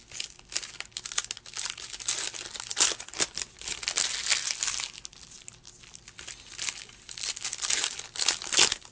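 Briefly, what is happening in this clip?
Foil trading-card pack wrappers crinkling and tearing as packs are ripped open, in irregular bursts, with cards being handled and shuffled in between.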